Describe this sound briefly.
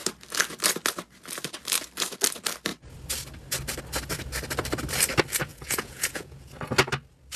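Hands squeezing, kneading and poking slime, giving a dense run of wet clicks, pops and crackles. The texture changes abruptly several times as one slime clip cuts to the next.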